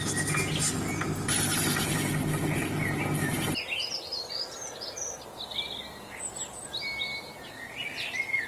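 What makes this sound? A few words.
lathe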